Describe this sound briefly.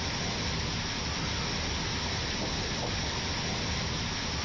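Steady cockpit noise of an Airbus A319 slowing and taxiing just after landing, its engines at idle.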